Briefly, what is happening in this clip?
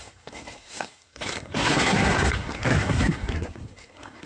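Blue plastic tarp crinkling and rustling as it is handled, in irregular bursts.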